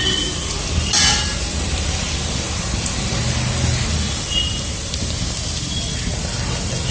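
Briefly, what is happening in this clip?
Diced carrot and capsicum sizzling steadily in oil in a pan while being sautéed.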